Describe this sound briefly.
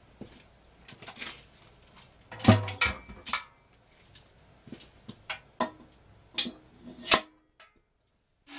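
Scattered knocks, rustles and scrapes of things being handled and moved on a basement floor.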